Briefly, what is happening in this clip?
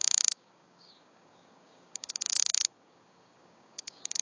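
Cicada calling: a few scattered clicks.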